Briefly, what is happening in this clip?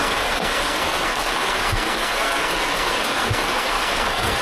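Steady rain falling, an even hiss with a few faint drips and knocks.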